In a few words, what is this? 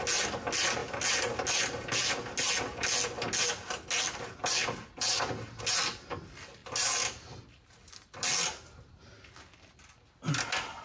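ratchet wrench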